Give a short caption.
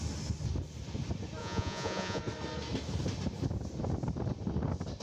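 A passenger train running at speed, heard from an open coach doorway: wheels clattering on the rails with rushing wind.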